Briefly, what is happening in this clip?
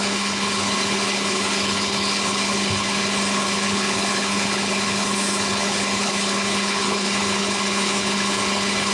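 Metal lathe running steadily with an even motor hum, spinning a small brass part held in a collet chuck.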